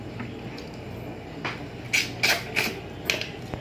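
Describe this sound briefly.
A spoon clinking and scraping against ceramic plates as food is dished out.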